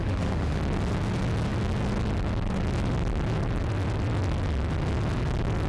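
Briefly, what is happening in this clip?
A loud, unchanging wall of distorted noise with a heavy low rumble, running at near full level without a break.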